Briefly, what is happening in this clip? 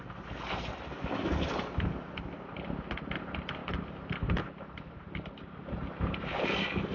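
Ride-along sound from a moving motorbike: wind buffeting the microphone over the steady hum of the engine, with frequent sharp rattles and clicks.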